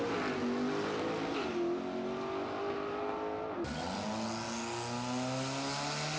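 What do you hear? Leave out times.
Drag-race cars' engines revving hard and accelerating down the strip, their pitch climbing and dropping back again and again through the gear changes, with a few abrupt jumps between runs.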